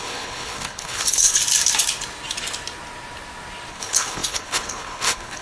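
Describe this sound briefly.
Light metallic clinks and rattles of small hardware being handled.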